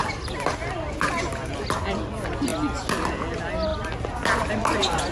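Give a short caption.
Pickleball paddles striking balls.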